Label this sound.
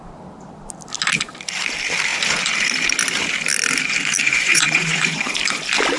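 fish splashing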